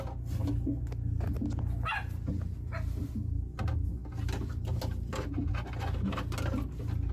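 A dog whining, with plastic clicks and knocks as a filter screen is fitted into a boat's shower sump, over a steady low hum.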